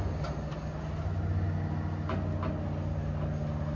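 Engine of the machine lifting a ute body off its chassis on straps, running steadily, with a few light clicks and knocks.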